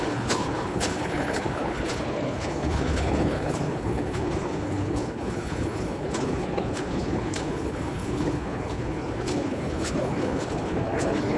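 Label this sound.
footsteps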